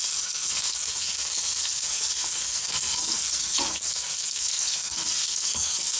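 Sliced onions and green chillies sizzling steadily in hot oil in a kadai, frying until they turn brown, with a spatula scraping the pan a few times as they are stirred.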